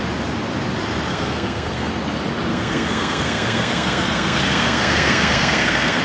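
Traffic noise, a steady wash of passing vehicles. A vehicle swells past from about two and a half seconds in and is loudest near the end.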